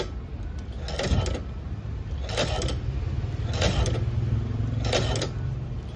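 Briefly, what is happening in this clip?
Shoe-repair patcher sewing machine stitching the rubber sole of a sneaker, one stitch at a time.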